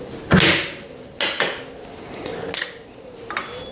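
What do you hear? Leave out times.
Metal clinks and knocks as the steel lathe toolpost is seated on its base and its top washer and nut are fitted; a few separate strikes, some ringing briefly.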